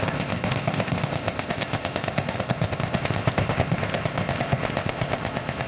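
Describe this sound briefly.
A small engine running steadily with a rapid, even beat of firing pulses, neither revving up nor slowing down.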